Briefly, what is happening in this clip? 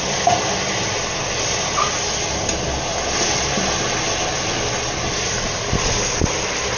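Curry gravy sizzling in a kadhai, with water just added, while a metal spatula stirs it. A few sharp clicks of the spatula striking the pan.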